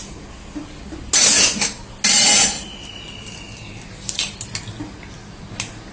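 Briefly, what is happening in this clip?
Eggshells being tapped and broken open by hand: scattered sharp clicks.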